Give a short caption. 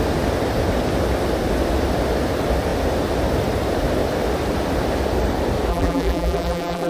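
Small rocky river rushing steadily: an even noise of flowing water with no break.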